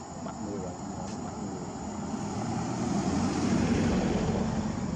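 Engine noise of a passing motor vehicle, swelling to a peak about four seconds in and then fading.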